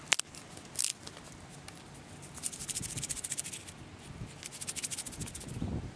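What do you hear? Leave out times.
Lead test swab handled in the fingers close to the microphone.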